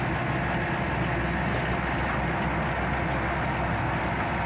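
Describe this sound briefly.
New Holland T7200 tractor running steadily while driving a stone crusher working through rocky ground: one constant, loud mechanical noise with a steady hum through it.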